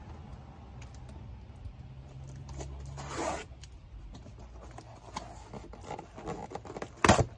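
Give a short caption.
Cardboard box being opened and handled: scraping and tearing of cardboard and tape, with scattered clicks and two sharp knocks.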